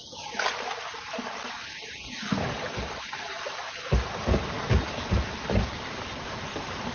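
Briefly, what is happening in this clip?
Water trickling steadily.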